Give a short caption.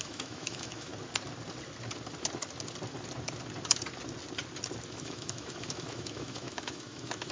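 Fingers typing on a laptop keyboard: irregular, quick key clicks with the odd louder keystroke, over a steady low background hum.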